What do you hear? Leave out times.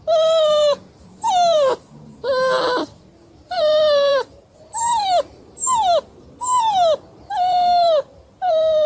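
A dog howling in a string of about a dozen short cries with brief pauses between them, each one falling in pitch.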